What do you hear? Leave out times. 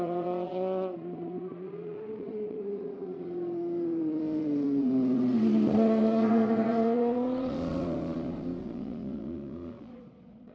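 Motorcycles ridden hard through canyon corners, their engines revving up and dropping back with throttle and gear changes as each one passes. The sound breaks off abruptly a few times between passes.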